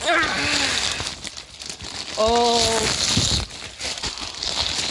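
Plastic mailer packaging crinkling and rustling as it is handled and pulled open, with two short wordless vocal sounds from the person, one just after the start and a longer held one about halfway through.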